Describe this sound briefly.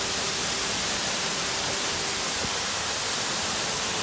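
Waterfall with water pouring over rock ledges into a pool, a steady, even hissing rush.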